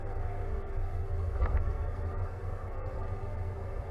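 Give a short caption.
John Deere tractor's diesel engine running steadily under way, heard inside the cab as a low drone with a steady hum.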